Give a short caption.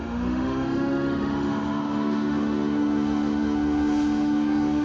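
Motorboat engine throttling up.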